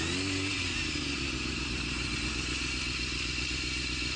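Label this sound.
motorcycle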